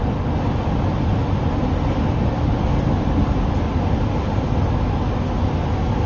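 Steady running noise inside the passenger cabin of an NS ICMm electric intercity train on the move: an even low rumble of wheels on rail with a hiss of air over it.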